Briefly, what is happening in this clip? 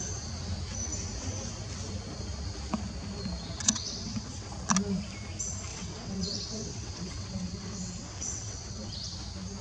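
Forest ambience.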